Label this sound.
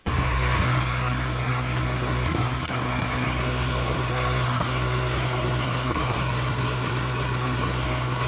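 hum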